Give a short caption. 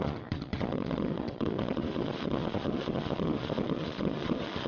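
Fireworks show: dense, rapid crackling and popping of many shells bursting, near-continuous.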